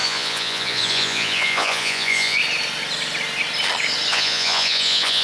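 Outdoor ambience: a steady hiss with a few short chirps and faint clicks, the clearest click about two seconds in.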